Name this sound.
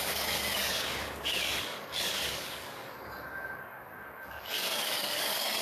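power drill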